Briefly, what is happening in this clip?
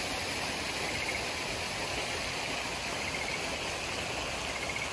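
Small waterfall spilling down a rock face into a pool.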